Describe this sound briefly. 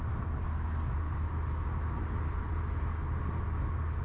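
Steady low drone of a heavy diesel truck engine running at an even speed, with no revving or engine-brake pulses.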